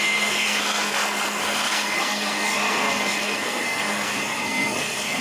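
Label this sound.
electric blower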